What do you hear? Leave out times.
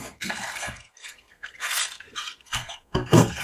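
Hacksaw with a fine-tooth (24 TPI) Truper bi-metal blade sawing with quick back-and-forth strokes, in several spells.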